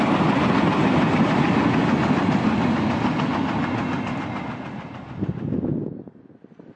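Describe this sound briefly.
Train with the 140C38 steam locomotive, old carriages and a diesel locomotive passing close by, its wheels clattering on the rails.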